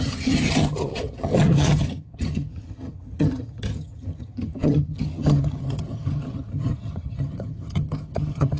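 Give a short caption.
Irregular scraping, rustling and clunking of hands and objects as soil-like substrate and decorations are cleared out of a glass tank.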